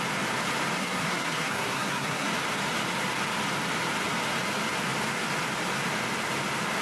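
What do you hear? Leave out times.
Loud, steady mechanical drone with a low hum, unchanging throughout.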